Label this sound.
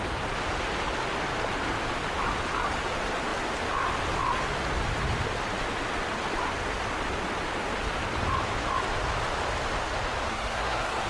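stream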